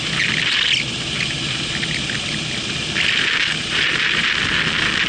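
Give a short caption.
MTO Sport gyroplane's engine running steadily at low power while taxiing.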